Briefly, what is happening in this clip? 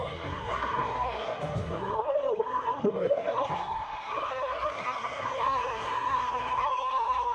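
Cheerleading squads chanting and shouting in unison, call after call each falling in pitch, with sharp claps and stomps on the gym floor over crowd noise.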